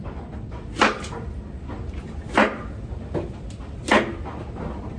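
Kitchen knife cutting an apple on a wooden cutting board: three sharp knocks of the blade hitting the board, about a second and a half apart, with a fainter knock between the second and third.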